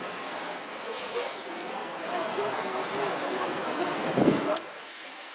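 Steady rush of wind and sea surf, with faint indistinct voices under it. About four and a half seconds in, a gust buffets the microphone, and after it the rushing drops to a lower level.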